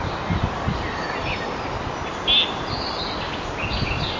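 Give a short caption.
Wild frogs and birds calling in a wetland.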